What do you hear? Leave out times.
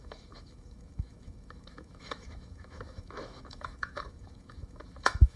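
Dog working a plastic treat-puzzle board: scattered small clicks and taps of its nose and teeth against the plastic lids and pieces.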